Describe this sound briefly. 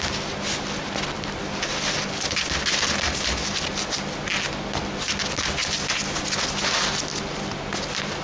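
A feather toy rustling and scraping across the floor as a kitten swats, claws and grabs at it. The sound is an irregular run of short scratches and swishes, coming in flurries.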